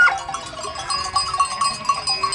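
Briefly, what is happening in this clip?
A flock of sheep bleating, many separate calls from different animals sounding one after another and overlapping.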